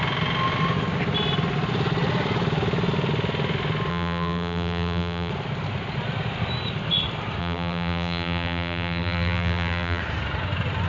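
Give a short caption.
Motorcycle and other vehicle engines running close by on the road: steady traffic noise.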